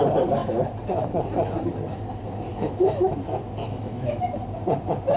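Small audience laughing and chuckling at a punchline. The laughter tapers to scattered chuckles, with short fresh bursts about three seconds in and near the end.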